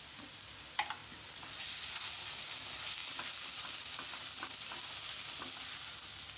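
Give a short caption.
Tomato-onion masala frying in a non-stick kadai, sizzling while a wooden spatula stirs it, with scattered clicks and scrapes of the spatula against the pan.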